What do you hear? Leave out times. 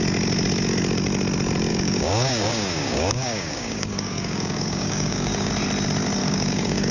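Petrol top-handle chainsaw running steadily, its engine revved up and dropping back again.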